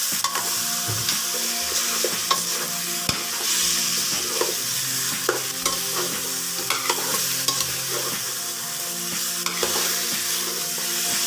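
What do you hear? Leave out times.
Chicken pieces sizzling and frying in a pot, with a spoon stirring and scraping them around against the pot's metal sides.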